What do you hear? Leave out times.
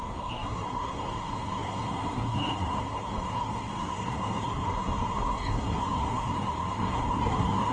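Rushing river whitewater around an inflatable raft, with wind on the microphone, slowly growing louder as the raft runs into the rapids.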